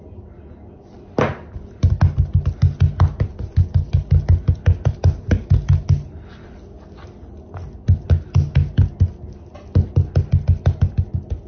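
Hands patting raw steak on a cutting board to rub in salt, garlic and pepper: quick wet slaps, about five a second, in two runs with a short pause between. A single sharp knock comes just before the first run.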